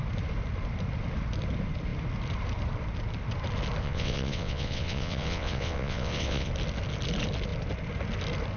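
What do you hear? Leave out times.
Ride noise on a bicycle-mounted GoPro Hero8: a steady heavy rumble of wind and road on the camera, with scattered sharp clicks and rattles from the bike.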